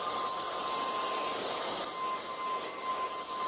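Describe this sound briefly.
MOOSOO K17 cordless stick vacuum with a motorized brush head, switched on and run over a rug to pull out ground-in dog fur.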